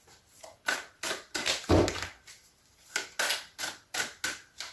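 A deck of tarot cards being shuffled by hand: quick runs of papery card slaps, several a second, with a pause of about a second in the middle and one heavier knock about two seconds in.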